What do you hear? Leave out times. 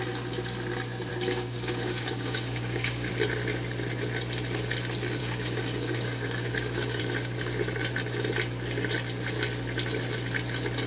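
Aquarium filter running: a steady trickle of water with a constant low hum, and a few faint clicks.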